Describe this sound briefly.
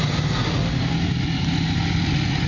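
BMW S1000RR's inline-four engine idling steadily close by.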